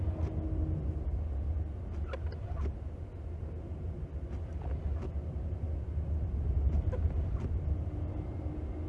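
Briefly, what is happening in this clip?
Car cabin noise while driving slowly on a snow-covered road: a steady low rumble of tyres and engine, with a faint steady hum and scattered light clicks.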